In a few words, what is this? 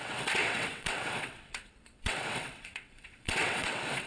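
handgun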